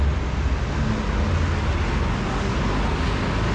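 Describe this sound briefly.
City street traffic: a steady rumble and hiss of passing vehicles.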